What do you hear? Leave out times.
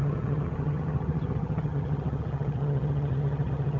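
Small motor scooter engine idling close by, with a steady, even putter at an unchanging pitch.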